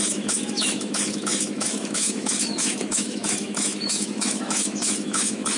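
Hand trigger spray bottle squirting water in quick repeated pumps, about three squirts a second, drenching a bird in its cage.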